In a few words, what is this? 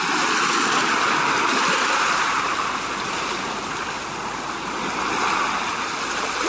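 ocean waves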